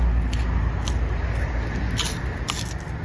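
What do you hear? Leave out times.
Crispy puffed rind cracker (Shan nang pong) being snapped by hand and bitten, a quick series of sharp crunches.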